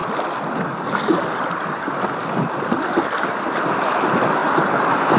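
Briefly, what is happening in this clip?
Whitewater rushing and splashing around a kayak running a rapid, with wind on the microphone. Several louder surges of splashing, as water and paddle strokes break over the deck.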